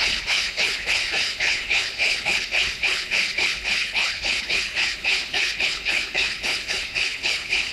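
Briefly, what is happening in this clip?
Narrow-gauge steam locomotive working uphill.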